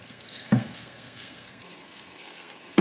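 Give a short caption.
Gloved hands handling rice, fillings and plastic wrap while rolling inside-out gimbap (nude kimbap): soft rustling and crinkling.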